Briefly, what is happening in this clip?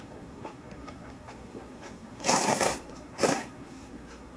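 A person slurping and chewing instant noodles with a wet, noisy mouth, in repeated short bursts separated by quiet gaps.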